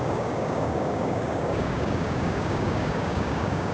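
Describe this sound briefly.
Whitewater rapids rushing in a loud, steady, even wash of churning water.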